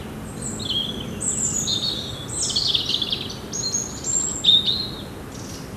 Poses, France - Blackbird
A blackbird is singing near a beautiful pathway.